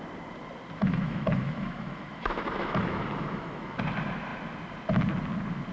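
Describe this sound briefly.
Tennis racket strings hitting balls on serves: a series of sharp, echoing cracks.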